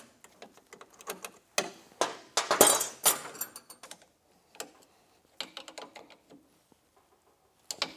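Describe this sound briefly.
Hand tools working bolts on a snowmobile's rear suspension: scattered metal clinks and rattles from a socket ratchet and wrench.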